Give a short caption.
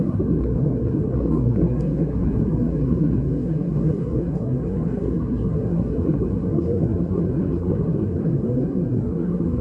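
Steady in-flight cabin drone of an Airbus A320-214, a low rumble of its CFM56 engines and the air rushing past, with a steady hum underneath.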